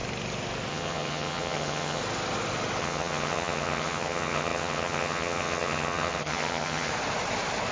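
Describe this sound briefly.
An engine running steadily.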